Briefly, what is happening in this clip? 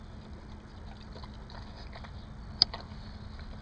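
Dog eating from a metal bowl.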